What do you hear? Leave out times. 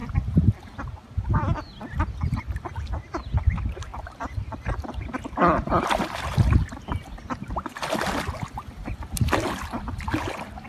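Ducks quacking at intervals, with splashing and paddling from ducklings bathing in a rainwater puddle.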